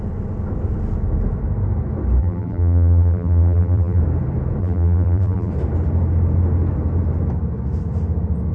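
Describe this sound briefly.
Inside a KiHa 183 series diesel railcar on the move: a steady engine and running drone.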